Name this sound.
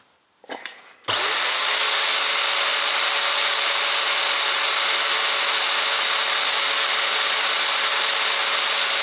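bandsaw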